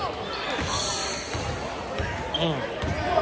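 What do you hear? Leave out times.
A basketball being dribbled and bouncing on a hardwood gym floor during a game, against steady chatter from spectators, echoing in a large gymnasium.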